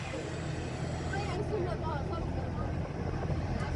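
Steady low drone of a moving bus's engine and road noise heard from inside the cabin, with passengers' voices over it.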